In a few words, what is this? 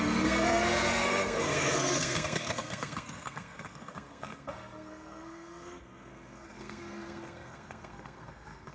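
car engine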